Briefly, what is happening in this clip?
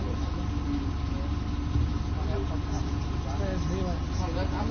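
MAN 18.240 bus's diesel engine running, heard from inside the passenger cabin as a steady low rumble with a steady hum over it. Passengers talk in the background.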